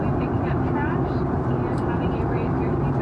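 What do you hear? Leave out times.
Steady airliner cabin noise in flight: the drone of the wing-mounted turbofan engines and rush of airflow, heard from a window seat. Faint voices of other passengers come and go beneath it.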